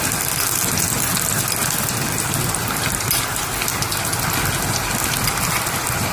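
Shallot-and-garlic sauce with sweet soy sauce and tomato sauce sizzling and crackling in a wok, a steady fine crackle. A couple of light clicks, one right at the start and one about three seconds in.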